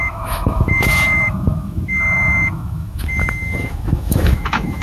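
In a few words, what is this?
vehicle chime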